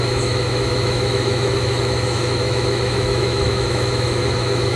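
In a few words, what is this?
hum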